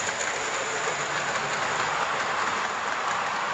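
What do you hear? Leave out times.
Vintage brass O scale model steam locomotive and its metal passenger cars running on the track: a steady rolling rattle of metal wheels on the rails, growing gradually louder as the train comes closer.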